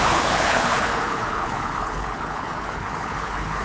Govalle, Austin, TX, USA - Wedge to Road
Recorded onto a Marantz PMD661 with a pair of DPA 4060s under the blue moon.